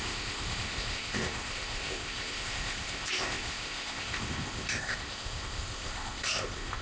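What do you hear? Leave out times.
Raw chicken feet frying in hot oil in a honeycomb-textured metal wok, with a steady sizzle.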